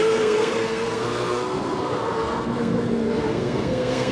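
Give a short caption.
Engines of short-course off-road race trucks running at high revs on a dirt track, their pitch wavering through gear changes and throttle.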